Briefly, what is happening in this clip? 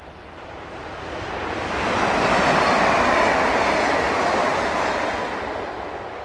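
Stadler KISS double-deck electric multiple unit passing at speed.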